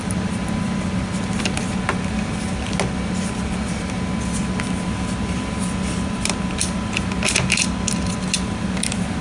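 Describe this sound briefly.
Screwdriver and screws clicking and clinking against the steel slide rails of a Wincor Nixdorf ATM chassis as the fixing screws are taken out: scattered sharp metallic clicks, a few close together, over a steady low hum.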